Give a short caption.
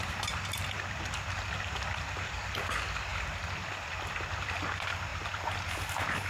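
Mukbang eating sounds: chewing, and chopsticks and a spoon clicking against plastic takeout trays in scattered sharp taps, over a steady low background hum.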